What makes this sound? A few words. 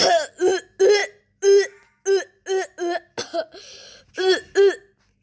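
child's voice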